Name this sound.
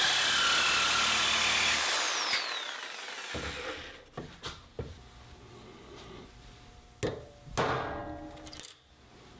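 power tools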